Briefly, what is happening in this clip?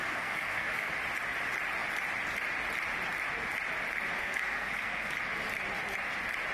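Large arena crowd applauding, a steady, unbroken clapping that holds the same level throughout.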